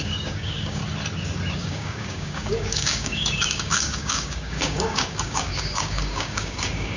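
Close-miked mouth sounds of someone eating rice and sambal by hand. A run of wet chewing clicks and lip smacks starts about two and a half seconds in, over a low steady hum.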